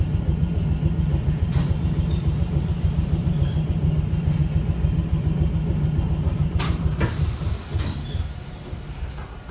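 Chikuho Electric Railway 3000-series nose-suspended-drive car running, heard from inside with the windows open: a steady low rumble of wheels and drive, with a few sharp clicks. The rumble fades over the last few seconds as the car slows.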